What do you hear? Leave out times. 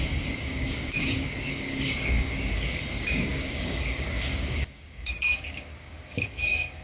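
A spoon clinking against small glass jars and dishes as spices are taken out.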